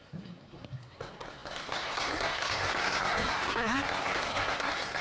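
Audience applauding. The clapping builds up over the first couple of seconds, holds, then tapers off near the end.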